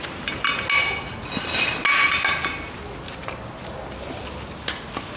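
Metal clinks and rattles from a Land Rover Discovery 3 spare-wheel winch as its steel cable is wound by hand onto the greased spool, with two louder ringing clinks about one and two seconds in.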